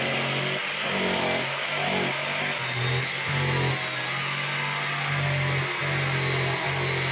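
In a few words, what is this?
power saw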